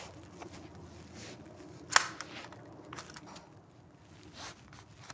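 Colt-style BB pistol being handled close to the microphone: rubbing against hands and fingers, with a few light clicks and one sharper click about one and a half seconds in.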